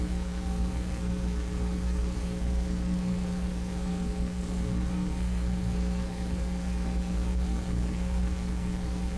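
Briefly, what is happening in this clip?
Steady electrical mains hum, a low buzz with several even overtones, over a layer of hiss.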